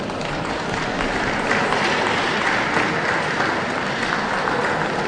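Audience applauding, building over the first couple of seconds and then holding steady.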